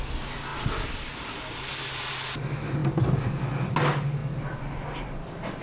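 Clicks and knocks of a Dometic CRX80 upright 12 V fridge being handled: the freezer compartment flap snaps at the start, and a single sharp click comes about four seconds in. A hiss runs for the first two and a half seconds, over a faint steady low hum.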